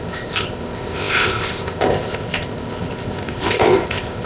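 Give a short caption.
Close-up chewing of spicy stir-fried chicken dakgalbi, with many small clicks from chopsticks and spoons.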